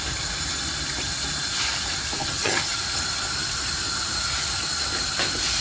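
Hot vegetable oil sizzling steadily around meat-filled yeast-dough belyashi as they deep-fry in a pan, with a few small crackles.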